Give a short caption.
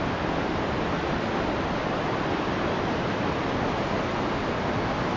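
Glacial meltwater river rushing over rocks beneath a footbridge.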